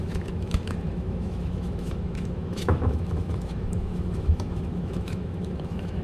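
A deck of tarot cards shuffled by hand: a run of soft card flicks and slaps, with two louder taps about two and a half and four and a half seconds in.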